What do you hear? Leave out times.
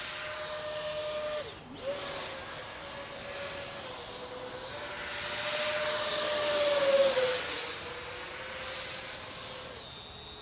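Electric ducted fans of a Freewing MiG-29 RC jet whining in flight, the pitch stepping up and down with the throttle.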